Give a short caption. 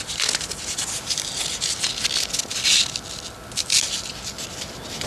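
An Apple Watch Ultra's orange band being fastened around a wrist: soft rustling of the band and hands, with a few sharp clicks.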